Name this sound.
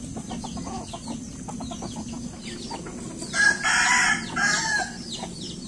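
rooster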